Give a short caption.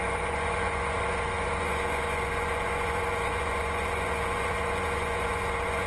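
Ultralight trike's engine running at a steady cruise in flight: a constant drone made of many steady tones, with no change in pitch or loudness.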